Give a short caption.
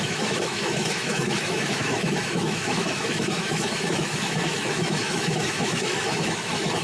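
Track sound of an Indian Railways express train running at speed, heard from a coach window: a steady rumble and clatter of wheels on rail, with a few sharp clicks.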